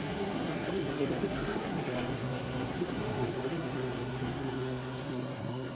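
DR class 52 steam locomotive rolling slowly past close by, a steady rumble and hiss. A thin high squeal comes in about four and a half seconds in.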